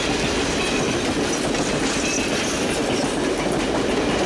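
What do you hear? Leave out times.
Passenger coaches of a long excursion train rolling past close by: a steady, loud rumble of steel wheels on rail with clickety-clack over the rail joints.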